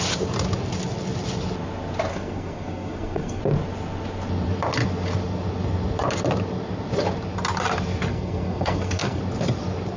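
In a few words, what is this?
water tap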